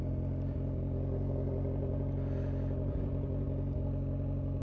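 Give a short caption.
Motorcycle engine running steadily at low speed in traffic.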